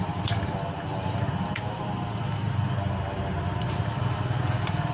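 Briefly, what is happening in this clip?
A steady droning hum with three sharp clicks spread through it.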